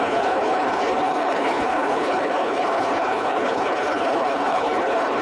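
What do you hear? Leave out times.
Power inverter running steadily under a 900-watt toaster load: an even rushing noise with faint steady tones in it.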